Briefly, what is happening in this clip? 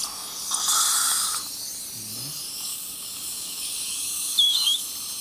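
Implant drill in a surgical contra-angle handpiece cutting the implant osteotomy in lower molar bone under saline irrigation and suction, making a steady hissing noise.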